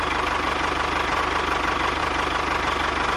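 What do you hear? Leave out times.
A small motor running steadily, with a fast, even low pulsing and a constant whine.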